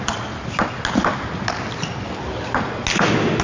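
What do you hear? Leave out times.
Table tennis rally.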